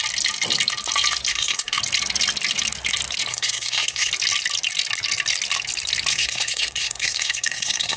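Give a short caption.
Kokis batter frying on a rosette mould held in a wok of hot oil: a steady sizzling hiss full of fine crackles.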